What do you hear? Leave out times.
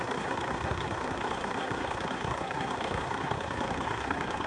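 Detroit Diesel Series 60 12.7-litre inline-six turbodiesel idling steadily.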